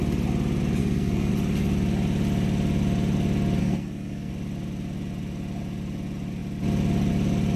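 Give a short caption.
A machine motor running with a steady, even drone while hydraulic jacks lift a heavy load.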